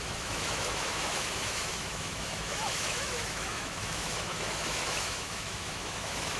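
Steady wind buffeting the microphone over the wash of open sea water.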